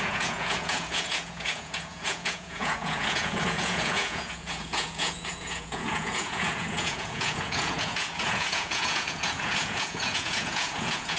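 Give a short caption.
Hydraulic breaker on a Kobelco SK140 excavator hammering rock in rapid, continuous blows, with the excavator's diesel engine running underneath.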